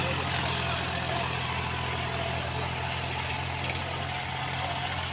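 Farmtrac tractor's diesel engine running steadily under load as it drags a cultivator through the soil.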